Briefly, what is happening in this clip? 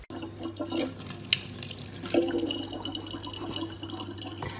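A thin stream of tap water running from a faucet into a plastic water bottle, a steady trickle. Before it comes a run of about seven short, separate scraping noises.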